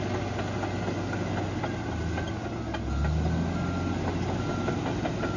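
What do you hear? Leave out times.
Komatsu D85EX crawler bulldozer's diesel engine running steadily as the dozer pushes earth.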